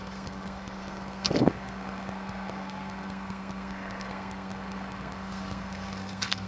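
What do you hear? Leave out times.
Steady electrical hum from the sewer inspection camera's recording system.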